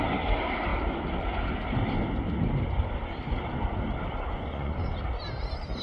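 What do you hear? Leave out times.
British Airways Airbus A380's four Rolls-Royce Trent 900 turbofans running at approach power as the jet passes low over the runway to land.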